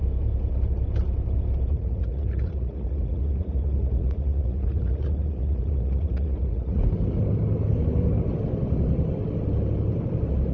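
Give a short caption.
Dump truck's diesel engine heard from inside the cab, pulling through the gears of a manual transmission.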